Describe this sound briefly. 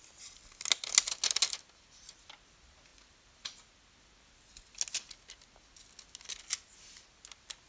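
Crackling and rustling of a clear plastic sticker being peeled off its backing sheet and handled between the fingers, with scattered small clicks.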